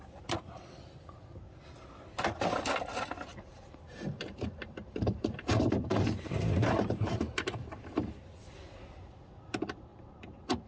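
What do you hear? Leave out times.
Scattered clicks, rattles and rustling of hand work on a winch contactor: wires being handled and a screwdriver turning the contactor's mounting screws into plastic.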